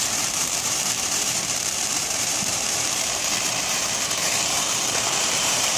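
Ground fountain firework spraying sparks with a steady hiss.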